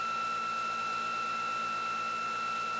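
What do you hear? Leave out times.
Bench-mounted electric drive motor and rotor of a motor test rig spinning at steady speed: a steady high whine with overtones over a low electrical hum and a hiss.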